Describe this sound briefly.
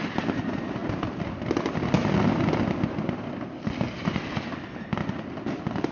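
Fireworks display.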